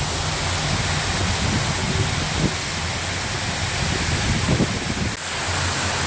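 A tall, thin waterfall pouring off a rock cliff and splashing into the lake below: a steady rushing hiss with a low rumble underneath. It dips briefly about five seconds in.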